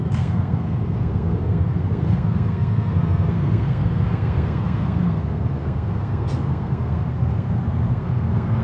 Colorado Springs, CO, USA - Blizzard, Sirens & Footsteps
Recorded with a pair of DPA 4060s and a Marantz PMD661.